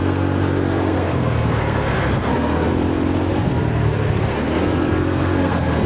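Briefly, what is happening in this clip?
Single-cylinder engine of a 2018 Honda Forza 300 scooter with an aftermarket exhaust, running under way. Its note climbs and drops back several times as the throttle is opened and eased, over a steady hiss of wind and road noise.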